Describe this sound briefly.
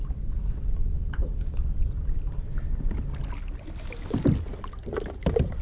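Wind buffeting the microphone and water moving around a fishing kayak.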